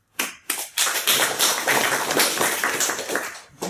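Audience applauding: a couple of separate claps, then dense clapping that thins out near the end.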